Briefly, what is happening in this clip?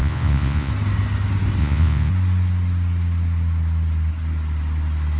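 Engine of an open-bodied custom kit car pulling the car along in traffic. Its low note climbs and falls with throttle and gear changes, rising steadily late on before dropping back.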